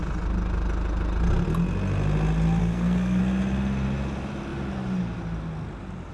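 Motorcycle engine running on the move, with rushing wind noise. The engine note rises about one and a half seconds in and holds, then fades as it eases off toward the end.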